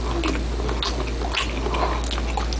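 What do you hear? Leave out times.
Close-up chewing while eating sausage by hand.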